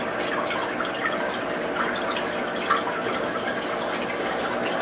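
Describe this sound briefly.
Water trickling and dripping steadily in a home aquarium as its water is circulated, with a faint steady hum underneath.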